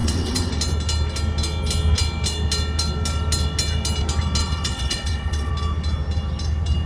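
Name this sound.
crossing bell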